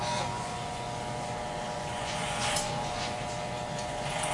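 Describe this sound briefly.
Corded electric hair clippers running with a steady buzz, with short rasping bursts as the blades cut through hair.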